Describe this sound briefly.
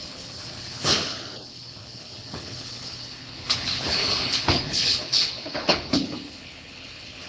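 Industrial plastics-processing machine running with a steady hum.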